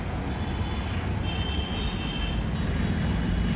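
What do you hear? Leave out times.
Loud city road traffic: vehicle engines running past under a steady low rumble, with horns honking briefly several times.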